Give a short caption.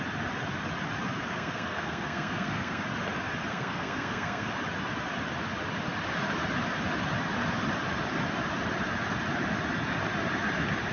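The flooded Beas river rushing in spate, a steady loud churn of muddy water.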